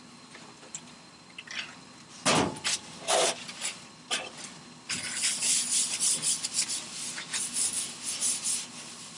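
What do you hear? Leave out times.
Paper towels rustling and rubbing across a biosafety cabinet's stainless-steel work surface as it is wiped clean.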